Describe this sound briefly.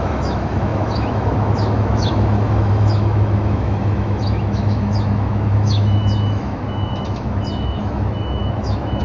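Eurasian tree sparrows chirping.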